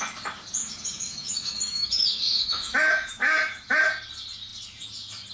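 Ducklings peeping in high, rapid chirps, with an adult duck quacking three times in quick succession about three seconds in.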